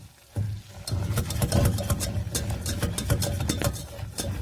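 Wire whisk stirring a bubbling butter-and-flour roux in a stainless steel pot, its wires scraping and clicking quickly against the pot over a soft sizzle. The clicking starts about a second in.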